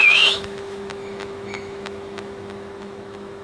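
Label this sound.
parakeet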